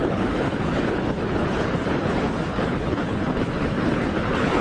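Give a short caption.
Steady wind noise buffeting the microphone of a motorcycle at road speed, with the engine's even hum underneath.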